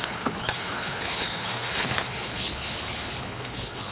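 Low steady hum of honeybees on an open hive, with a couple of light clicks about half a second in and a short rustle about two seconds in from the wooden frames being handled.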